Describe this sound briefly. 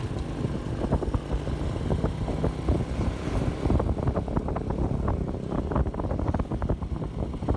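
Motorcycle engine running while riding at road speed.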